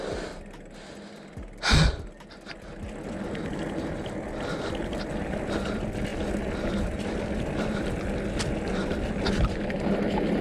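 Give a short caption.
Mountain bike rolling fast down a dirt trail.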